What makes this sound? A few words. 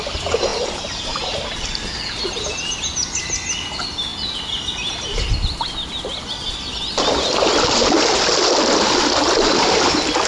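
footsteps in water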